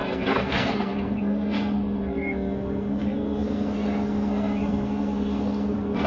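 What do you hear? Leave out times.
Ponsse Elephant forwarder's diesel engine running steadily while its hydraulic loader crane works, the engine note wavering slightly under load.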